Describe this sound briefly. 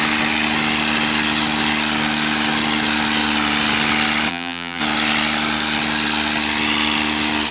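Swaraj tractor diesel engine running loud at steady high revs.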